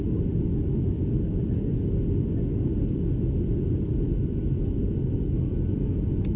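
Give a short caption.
Boeing 737-700 cabin noise in flight during the descent, heard from a window seat over the wing: the steady, loud rumble of the CFM56-7B engines and the airflow, with a faint steady whine above it.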